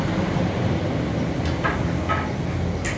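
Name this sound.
background noise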